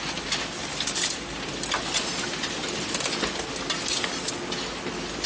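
Waste-recycling plant machinery running: a steady mechanical rumble and hum with irregular sharp clicks and knocks.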